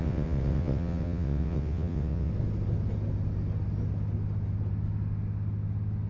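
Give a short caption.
Steady low engine drone and road noise from vehicles on a highway, a car following a farm tractor.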